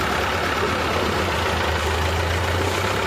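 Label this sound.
boat engine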